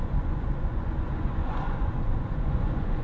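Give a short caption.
Road and engine noise heard inside a moving car: a steady low rumble that grows louder as the car speeds up.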